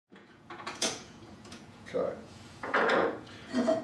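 Handling noises of tools and fixture parts on a table. A sharp click comes about a second in, a softer knock near two seconds, and the loudest clatter about three seconds in.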